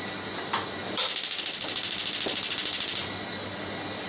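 A rapid, even train of sharp mechanical clicks, like a ratchet, from the FlexiBurn flammability tester while the burner's distance to the fabric is being set. It starts about a second in and stops sharply after about two seconds, after a couple of faint single clicks.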